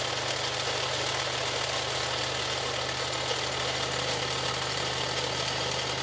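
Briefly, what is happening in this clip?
Milling machine running.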